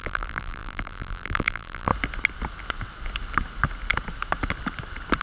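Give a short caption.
Steady rain hissing on the water, with many irregular sharp taps of drops landing close by.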